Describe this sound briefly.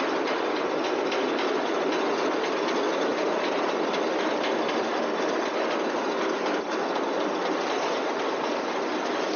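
Loaded metal roll cage trolley rattling and clattering steadily on its castors as it is pushed over a tiled floor.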